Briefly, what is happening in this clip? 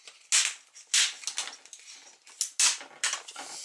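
Plastic latches of an Acer laptop's screen bezel snapping loose one after another as a plastic card is worked along the gap, with sharp clicks and softer scraping of the card against the plastic between them.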